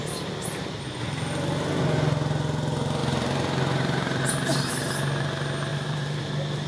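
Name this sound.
engine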